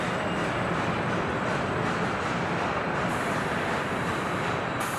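Steady rushing machinery noise in a large factory hall, with no single event standing out; its high hiss changes abruptly about two and a half and four and a half seconds in.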